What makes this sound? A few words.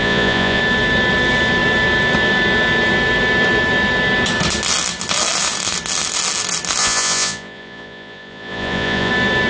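MIG welder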